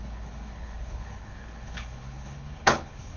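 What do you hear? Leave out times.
Sharp knocks or taps on a hard surface.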